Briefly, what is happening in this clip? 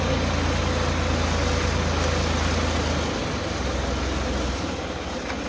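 Farm tractor's engine running as the tractor drives, its note rising and falling a few times.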